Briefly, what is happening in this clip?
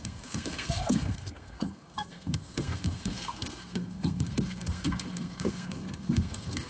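Light taps and scrapes of a small puppy's claws on a plastic playground slide as it walks about on it.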